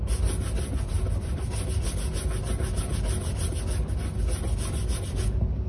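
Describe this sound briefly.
A horsehair shoe brush rubbed fast back and forth over the leather of a dark brown shoe, giving a dense scratchy swishing.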